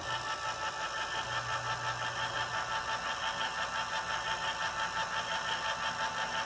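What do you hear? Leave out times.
Hamilton Beach Smooth Touch electric can opener running as it cuts around a can: a steady motor whir with a fast, even pulsing as the can turns.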